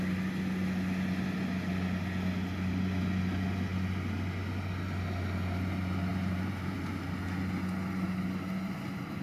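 Kubota rice combine harvester running as it cuts and threshes rice: a steady engine drone with no change in pitch, over the rattle of the machinery. It grows slightly quieter near the end as the machine moves away.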